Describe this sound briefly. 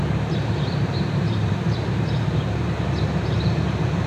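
A vehicle driving.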